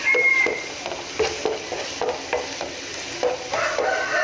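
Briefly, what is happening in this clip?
Wooden spatula stirring minced shallots and garlic frying in oil in a nonstick pan: light sizzling with repeated taps and scrapes of the spatula on the pan.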